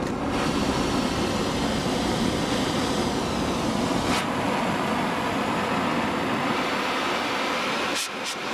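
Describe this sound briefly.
Oxy-fuel cutting torch working on the steel of an excavator bucket ear.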